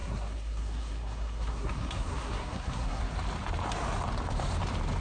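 Car driving on a rural road: a steady low rumble of engine and tyres, mixed with wind noise on the microphone.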